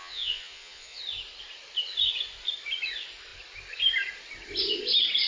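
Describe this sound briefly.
Several songbirds chirping and whistling.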